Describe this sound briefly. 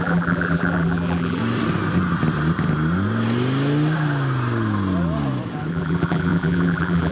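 Audi Quattro rally car's turbocharged five-cylinder engine revving up and down in long swells, several times, as the car sits stuck off the road on grass trying to drive out. Voices of people around the car.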